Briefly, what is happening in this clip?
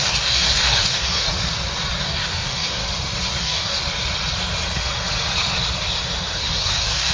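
Steam locomotive working past at the rear of a train and pulling away. Its exhaust and running noise slowly fade, with a few swells of hiss along the way.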